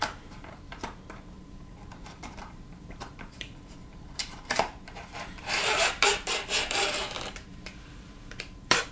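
A small cardboard-and-plastic toy package being handled and opened: quiet scattered clicks and scraping, then a louder stretch of rubbing and scratching over a couple of seconds, and a pair of sharp clicks near the end.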